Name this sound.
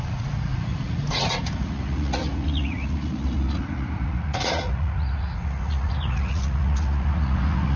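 brick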